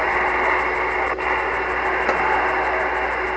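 Galaxy CB radio's speaker hissing with steady open-channel static while no reply comes through, with a faint steady tone beneath it.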